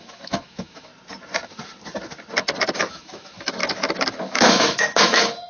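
Repeated clicks of a one-handed bar clamp's trigger being squeezed to load a glued plywood joint, then, near the end, a sudden loud crack as the unbiscuited plywood joint splits cleanly at the glue line, followed by a couple of sharp knocks as the broken piece drops.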